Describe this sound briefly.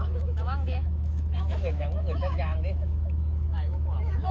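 People talking over a loud, steady low rumble.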